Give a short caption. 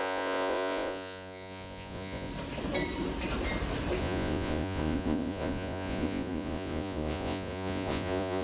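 CSX freight train's locomotive air horn sounding the grade-crossing signal, a chord of several tones in two long blasts, a short one and a final long one, over the low rumble of the approaching diesel locomotive. After the horn stops the train rolls past, the freight cars' wheels clicking over the rail joints.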